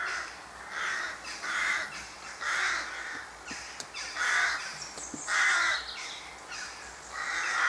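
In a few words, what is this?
crow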